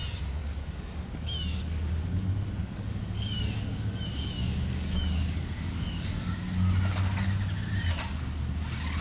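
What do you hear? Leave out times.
A vehicle engine running steadily outdoors, with short bird chirps now and then over it.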